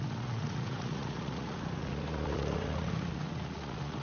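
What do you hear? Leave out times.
Mitsubishi Xpander minivan driving along a dirt road: a steady engine hum with tyre and road noise.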